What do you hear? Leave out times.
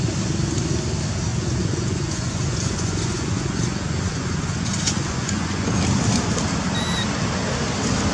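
Steady low rumble of distant motor traffic, with three brief high chirps spread through it.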